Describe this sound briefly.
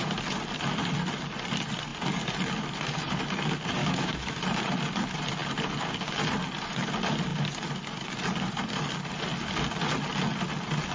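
Rain falling steadily on a car, a dense patter of drops striking the body with no let-up.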